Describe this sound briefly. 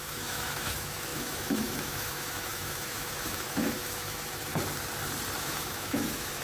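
Minced pork, banana peppers and baby corn sizzling in a stir-fry pan.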